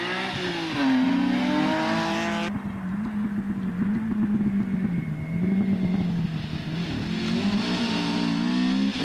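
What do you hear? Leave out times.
Rally car engines revving hard through a corner one car after another: the pitch climbs, drops at each gear change or lift-off and climbs again.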